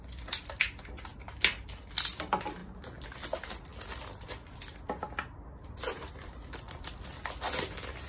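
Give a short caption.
Clear plastic packaging crinkling and tearing as it is cut with a utility knife and pulled off a box.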